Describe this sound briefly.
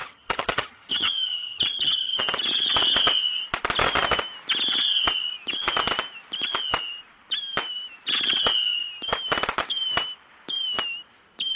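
A 300-shot Saturn missile battery firing continuously.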